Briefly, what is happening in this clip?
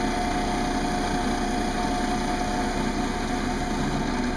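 Wood lathe running with a bowl gouge hollowing the inside of a green pear-wood bowl, peeling off long ribbons of shavings.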